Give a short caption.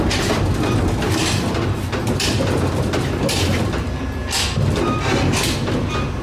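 Vintage Otis traction freight elevator running in the shaft.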